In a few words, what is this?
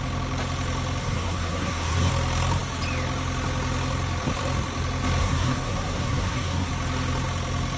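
tractor engine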